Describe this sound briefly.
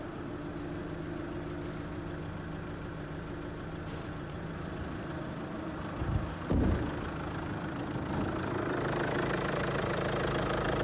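A Chevrolet Captiva (Daewoo Winstorm) 2.0 VCDi four-cylinder turbo diesel idling steadily.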